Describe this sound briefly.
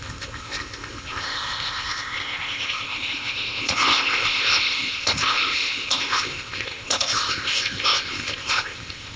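Chicken and potato curry simmering and bubbling in a steel kadai, with a spatula scraping and clinking against the pan now and then.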